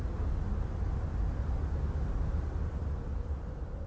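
A low, steady rumble with a faint steady hum held above it. It eases off slightly near the end.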